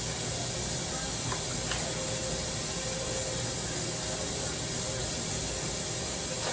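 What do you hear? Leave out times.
Steady hiss of food cooking and steaming on an electric stovetop, with a few faint light clicks scattered through it.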